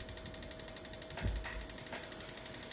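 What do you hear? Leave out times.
Genrad Strobotac Type 1531 stroboscope flashing.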